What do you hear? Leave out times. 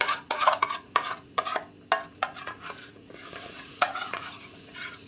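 Kitchen utensil stirring and scraping in a pot.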